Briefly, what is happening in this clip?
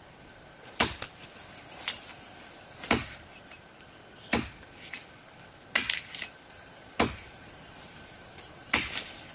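Chopping with a hand tool.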